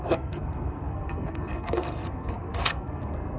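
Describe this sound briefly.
Small steel wiper pivot parts on a school bus handled by hand.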